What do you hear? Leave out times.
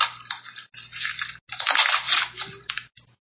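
Slime being squeezed, pressed and poked by hand, giving irregular bursts of crackling and sharp popping clicks.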